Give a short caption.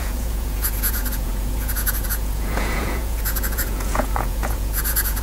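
Felt-tip marker scratching on paper in several short runs of quick strokes, faint.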